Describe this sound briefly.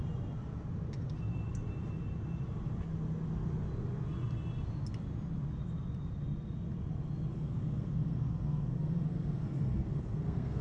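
Steady low background rumble of traffic noise.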